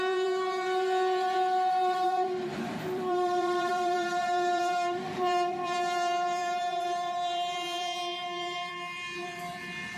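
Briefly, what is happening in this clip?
Horn of an Indian Railways electric freight locomotive sounding long, steady blasts at one pitch.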